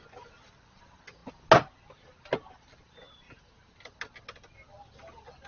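A sharp snap about two seconds in and a smaller click just under a second later, with faint clicks and rattles near the end: a 2012 GMC Sierra's interior door panel being fitted back on, its clips and pins snapping into the door.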